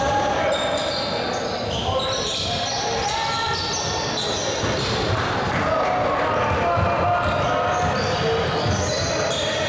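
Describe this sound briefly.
A basketball bouncing and being dribbled on a hardwood gym floor during live play, in the echo of a large gym. Players and spectators keep up steady talking and calling over it.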